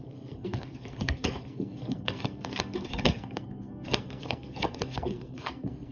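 A deck of oracle cards being handled close by: a run of irregular sharp flicks and rustles of card stock as the cards are shuffled and a new card is drawn.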